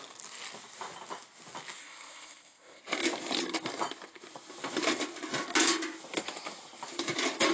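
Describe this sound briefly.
Plastic bags and packaging crinkling and rustling, with items knocking against a metal trash can, in irregular bouts with short pauses.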